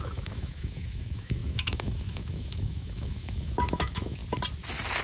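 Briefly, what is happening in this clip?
Aluminium foil crinkling and rustling in repeated bursts as it is unwrapped by hand, with a few sharp crackles among them.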